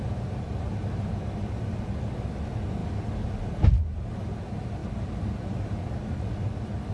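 A steady low rumble with one short, sharp thump a little past the middle, the loudest moment.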